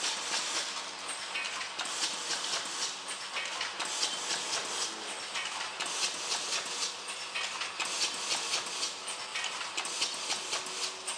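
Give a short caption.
Romaco Noack DPN 921 blister packaging machine running: a steady, dense mechanical clatter of rapid clicks over a hiss.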